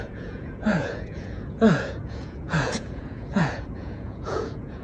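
A man's heavy breathing under exertion during push-ups: a short, forceful exhaled gasp with a voice that falls in pitch, about once a second in time with the reps, getting weaker near the end.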